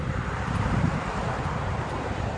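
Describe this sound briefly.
Wind rumbling on the microphone of a phone filming from a moving bicycle, with road traffic noise.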